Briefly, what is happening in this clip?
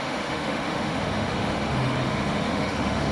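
Volvo FMX tipper truck's diesel engine running steadily while the tipping body is raised hydraulically.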